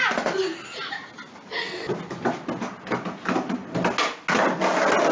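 People laughing hard in irregular, breathy bursts, with a few words mixed in at the start.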